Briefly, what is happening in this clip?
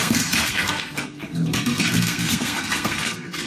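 Pugs playing on a wooden floor: a busy run of small clicks and scuffles.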